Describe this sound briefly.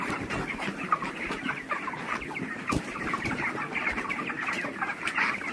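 A large flock of white broiler chickens clucking and calling without a break, many calls overlapping into a steady chatter.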